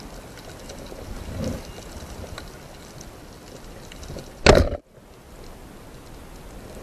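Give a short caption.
Underwater sound through a camera's waterproof housing.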